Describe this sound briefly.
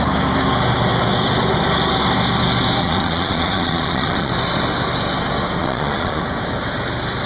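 General Electric diesel locomotive engine running steadily under load, a low drone, with the rumble of freight cars on the rails.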